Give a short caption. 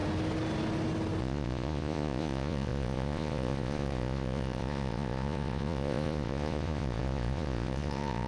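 Volvo B7TL double-decker bus heard from inside while under way: the engine and the radiator cooling fan run steadily, with road noise beneath. The pitch of the drone shifts a little now and then as the bus drives on.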